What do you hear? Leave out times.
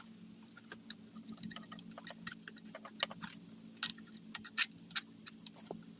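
Small clicks and taps of hands fitting a carburetor and its gasket onto a string trimmer's engine, plastic and metal parts knocking together irregularly.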